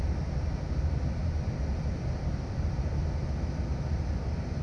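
Steady flight-deck noise of an Airbus airliner on short final approach: a constant rush of airflow and engine sound, with a low rumble strongest.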